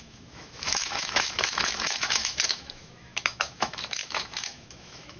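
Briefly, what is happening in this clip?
Screwdriver ratchet clicking as screws are worked out of a vacuum cleaner motor.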